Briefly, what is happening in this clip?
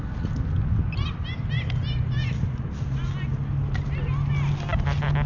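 Birds calling.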